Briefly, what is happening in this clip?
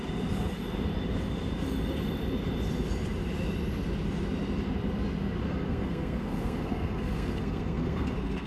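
Freight train cars rolling past with a steady rumble and wheels squealing in thin high tones that come and go.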